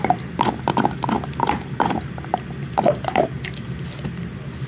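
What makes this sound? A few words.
dog chewing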